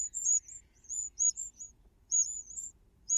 Wedmore, UK - A pair of wrens feed their young
Right in the corner of our terrace a pair of wrens have built a nest in the eaves of our porch. We can sit in the kitchen and watch their busy feeding schedule. I strung a pair of Roland binaural mics CS10-EM to an Olympus LS11. Each mic was about 3" either side of the nest and I left the rig there for a couple of hours. This is a short extract. No editing apart from extraction, fade in/out